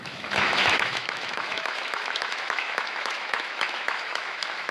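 Audience applauding, rising about half a second in, loudest at the start and then carrying on steadily with single hand claps standing out.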